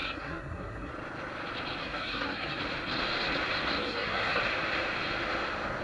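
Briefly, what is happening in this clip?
Motorcycle riding along a road, heard from a camera mounted on the bike.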